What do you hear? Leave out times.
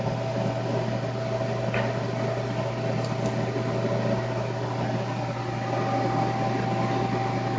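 Steady low machine hum with a thin high tone running through it.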